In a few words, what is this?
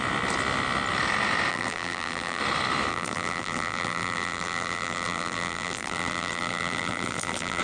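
ambience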